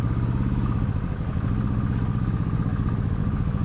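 Motorcycle engine labouring in a low gear up a steep, rutted track. It runs steadily with a fast, even pulse. The bike is struggling for power on the climb, and the rider is slipping the clutch in and out to keep it moving.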